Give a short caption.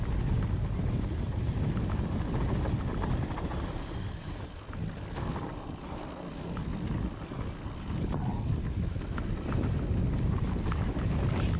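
Specialized Turbo Levo electric mountain bike riding down a dirt forest trail: a steady rumble of the tyres over dirt and roots, with rattles and knocks from the bike over the bumps.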